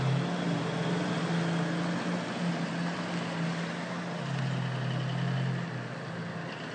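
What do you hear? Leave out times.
Heavy diesel engines of mining machinery running, a Euclid R90C haul truck and the shovel loading it, with the engine note shifting up and down.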